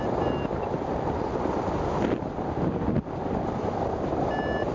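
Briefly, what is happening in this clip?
Strong wind noise over the microphone of a hang glider in flight.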